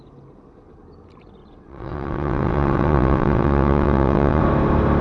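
A Honda motorcycle running steadily at road speed, starting suddenly about two seconds in, with loud wind rush over the microphone.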